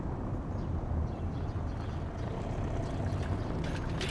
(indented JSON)
{
  "title": "Berlin: Vermessungspunkt Friedel- / Pflügerstraße - Klangvermessung Kreuzkölln ::: 30.11.2011 ::: 16:16",
  "date": "2011-11-30 16:16:00",
  "latitude": "52.49",
  "longitude": "13.43",
  "altitude": "40",
  "timezone": "Europe/Berlin"
}